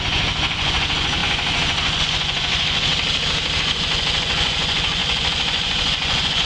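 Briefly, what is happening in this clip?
Stainless steel hammer mill with cyclone running steadily while grinding, discharging fine white flour from the cyclone. It makes a low, rapidly throbbing drone under a bright, even hiss.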